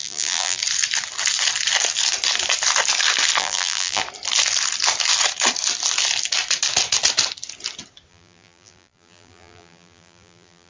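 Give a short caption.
Crinkling and tearing of a lollipop's plastic wrapper as it is unwrapped by hand: a few sharp clicks.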